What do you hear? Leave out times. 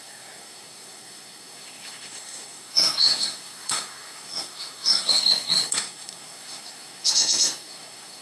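Small birds chirping in scattered bursts of quick, high chirps, with a few sharp clicks in between.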